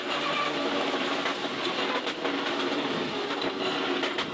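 Ford Escort RS Cosworth's turbocharged four-cylinder engine running, heard from inside the stripped cabin over steady tyre and road noise on a wet road, with many irregular clicks and knocks from the car's body.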